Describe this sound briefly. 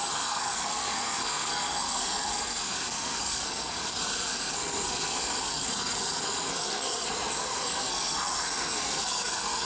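Antonov An-124's four Progress D-18T turbofan engines running at taxi power as the aircraft rolls along the taxiway: a steady, loud jet noise with high whining tones.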